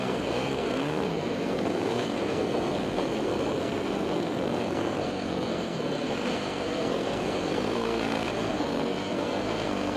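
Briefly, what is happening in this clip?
2006 Yamaha YZ450F's four-stroke single-cylinder engine running under changing throttle while riding, its pitch rising and falling as the rider rolls on and off.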